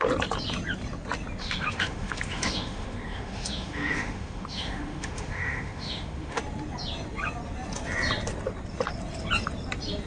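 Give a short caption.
House crows cawing now and then, with many small clicks and taps as beaks pick at food in a plastic bowl.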